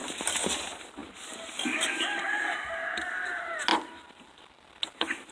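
A rooster crowing once: one call of about two seconds that sags in pitch at its end. Right after it comes a single sharp knock, then a couple of lighter clicks.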